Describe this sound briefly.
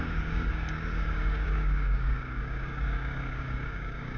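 A small off-road vehicle's engine running under way, heard through a helmet-mounted camera with wind buffeting the microphone.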